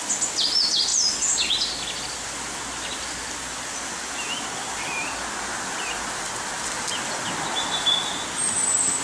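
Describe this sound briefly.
Outdoor ambience: small birds chirping in short scattered bursts.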